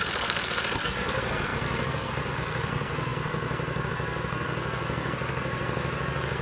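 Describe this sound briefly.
Briggs & Stratton Vanguard 16 hp V-twin engine on a lawn tractor, started by bridging the starter solenoid terminals.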